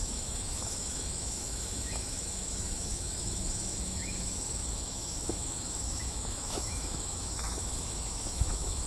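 Insects shrilling in one steady, unbroken high-pitched drone, with a faint low rumble beneath.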